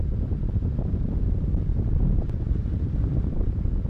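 Heavy wind rush on the microphone of a motorcycle at road speed, over a 2001 Yamaha FZ1's carbureted 1000 cc inline-four pulling through a throttle roll-on.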